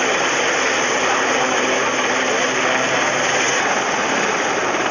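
Westland Sea King helicopter hovering low close by, its rotor and turbine engines making a loud, steady noise.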